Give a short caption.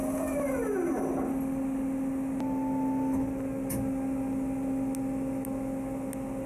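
2014 Samsung SL-40/1500 CNC turning center running under power: a steady machine hum.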